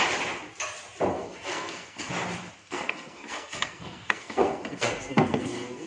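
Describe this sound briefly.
Irregular kitchen handling sounds: a knife cutting on a cutting board, with knocks and scrapes as ingredients and the board are moved about.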